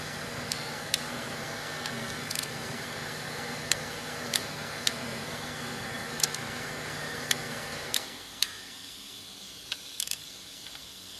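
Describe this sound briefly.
Click-type torque wrench and socket on cylinder head bolts: sharp metallic clicks now and then as the bolts are torqued down in stages.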